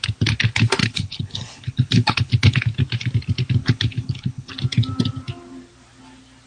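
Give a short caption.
Typing on a computer keyboard.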